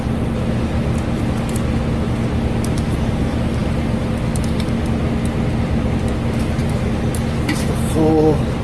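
Steady low motor hum, with a few faint light metallic clinks as a copper-alloy brake line is bent around a socket clamped in a bench vise.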